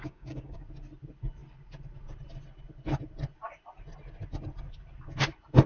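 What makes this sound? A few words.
metal parts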